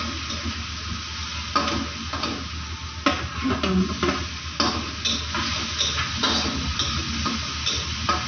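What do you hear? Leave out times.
Garlic, onion and tomato sizzling in oil in a steel wok, with shrimp in the pan later on, while a metal spatula stirs and scrapes, clicking against the pan many times.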